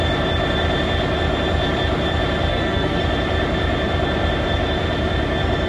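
Railway locomotive running steadily: a constant loud drone with a thin high whine over it.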